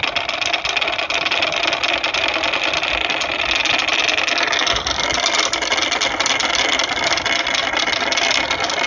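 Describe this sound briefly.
Homemade magnetic stirrer's small electric motor running under its plastic cover, a steady whir.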